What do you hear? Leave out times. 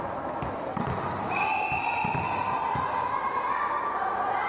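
Volleyball play in an echoing sports hall: sharp ball strikes and thuds on the wooden court.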